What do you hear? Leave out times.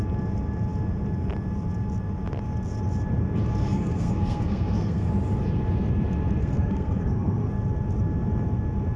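Cabin noise inside a Boeing 787-8 on final approach: a steady low rush of airflow and engines with a thin steady whine over it. It grows a little louder.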